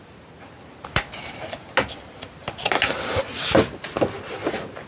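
A few light, sparse clicks and a brief soft rustle: a rotary hammer's metal depth-stop rod and plastic housing being handled and adjusted.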